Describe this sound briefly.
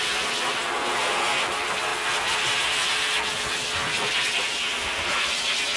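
Dog blow dryer blowing air through its hose nozzle onto a wet dog's coat: a steady rushing hiss.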